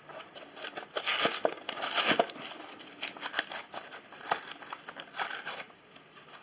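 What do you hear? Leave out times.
Cardboard and clear plastic blister packaging being pried apart and torn by hand to free a model.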